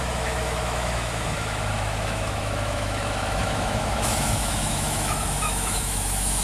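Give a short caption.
Diesel semi truck pulling two end-dump trailers.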